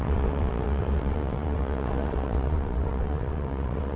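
Steady low rumble and hiss of a metro station with a train standing at the platform, with no sharp events.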